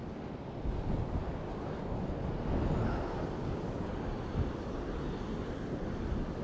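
Ocean swell surging and breaking against a rock ledge, with wind buffeting the microphone; the rush swells and eases a little as the surges come in.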